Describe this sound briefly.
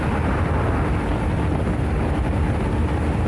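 Wind buffeting the microphone aboard a small trimaran under way on a river: a steady low rumble with a faint even hum underneath.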